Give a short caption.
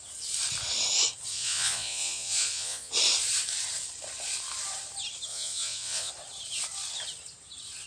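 Footsteps through long grass, with stems brushing and rustling against the walker in irregular swells.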